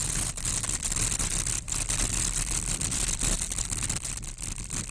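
Bicycle rolling fast down a rough gravel-and-rubble track: steady wind buffeting on the action camera's microphone over the rumble of the tyres, with frequent small clicks and knocks from the bike jolting over stones.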